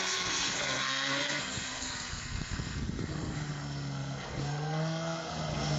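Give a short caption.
Suzuki GSX-R 1000 inline-four motorcycle engine in a kart, loud and revving hard, its pitch rising and falling again and again as the kart accelerates and slows.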